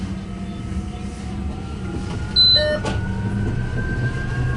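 Heuliez GX337 E electric bus's traction motor whining and slowly rising in pitch as the bus accelerates, over a low road rumble. A short, loud high-pitched beep sounds a little past halfway.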